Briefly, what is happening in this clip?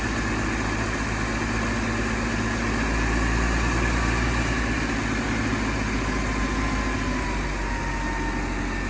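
A 1982 International S-Series grain truck's engine idling and running the hydraulic hoist as the grain box tips up.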